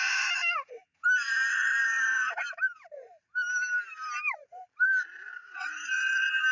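A young boy screaming and crying in four long, high-pitched wails, each sliding down in pitch at its end: crying in pain while jiggers are being removed from his foot.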